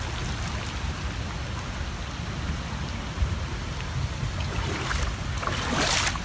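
Footsteps splashing through floodwater, a few splashes in the last couple of seconds, over a steady rush of water and low wind rumble on the microphone.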